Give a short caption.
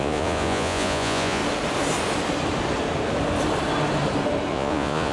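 Autorack freight cars of a passing freight train rolling by close up: a steady rumble and clatter of steel wheels on the rails.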